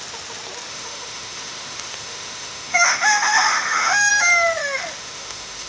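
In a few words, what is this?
rooster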